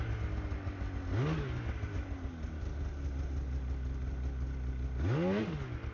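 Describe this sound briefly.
Polaris Khaos 850 snowmobile's two-stroke 850 twin-cylinder engine revving in deep snow.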